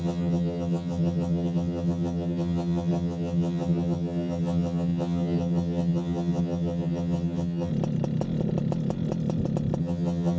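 Paramotor engine idling steadily on the ground before launch, with an even ticking running through its hum.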